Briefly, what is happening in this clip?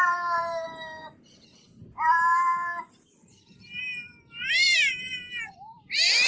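Cat meowing: a series of separate meows with short pauses between them.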